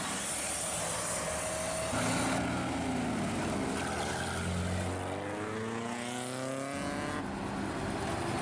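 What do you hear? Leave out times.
Vintage pre-war cars driving past one after another.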